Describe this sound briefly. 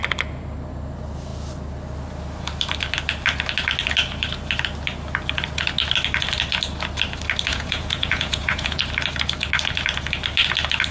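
Typing on a 65% aluminium-plate mechanical keyboard with lubed, filmed H1 switches and GMK keycaps.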